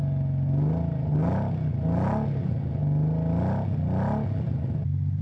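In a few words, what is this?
car engine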